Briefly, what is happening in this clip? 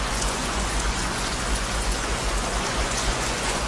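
Steady rain with scattered sharp drop ticks, layered over a constant low hum of pure tones near 55 Hz, 117 Hz and 221 Hz.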